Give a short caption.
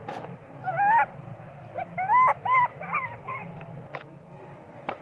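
Baby macaque crying.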